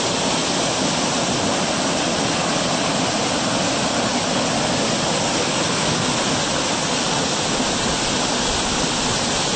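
Waterfall: whitewater rushing steadily down a rocky cascade.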